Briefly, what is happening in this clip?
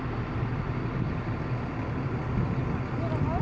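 Wind gusting across the camera microphone in a steady, rough rumble, with faint snatches of people's voices in the background.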